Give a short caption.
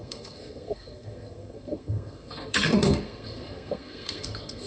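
Light plastic clicks and taps as the parts of a Knog PWR bike light are handled and fitted together.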